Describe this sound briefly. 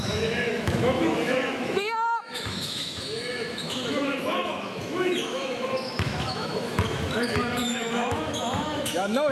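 Overlapping voices and chatter echoing in a large gym, with a basketball bouncing on the hardwood floor.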